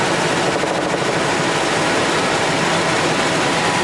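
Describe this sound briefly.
Bell 206L4 LongRanger helicopter in cruise heard from inside the cabin: a steady rush of rotor and airflow noise with a constant high whine from the turbine engine and transmission.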